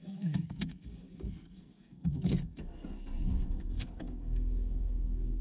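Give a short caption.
Car engine idling, heard from inside the cabin.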